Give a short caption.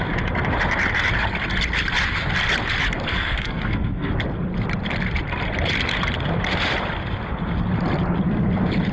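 Sea water churning and rushing in a boat's wake, heard from just at and under the surface, with the fishing trawler's engine running steadily underneath as a low hum.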